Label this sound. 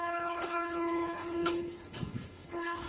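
horn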